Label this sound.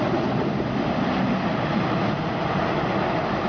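roller coaster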